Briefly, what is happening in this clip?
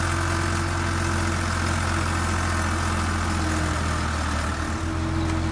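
Ford 4610 tractor's three-cylinder engine running steadily under load while pulling a disc harrow.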